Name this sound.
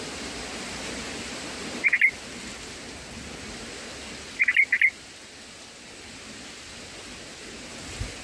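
bulbul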